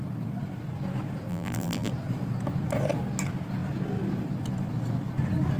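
A few sharp clicks and taps of a hard plastic plug housing being handled and opened, the loudest about two and a half seconds in, over a faint steady low hum.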